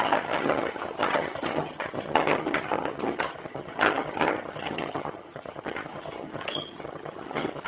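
Ferret digging and burrowing into snow in a plastic tote: irregular crunching and scraping of the snow in quick, uneven strokes.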